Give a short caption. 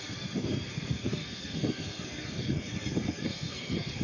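Wind buffeting the microphone of a camera riding along on a bicycle: an uneven, gusty low rumble over a steady hiss.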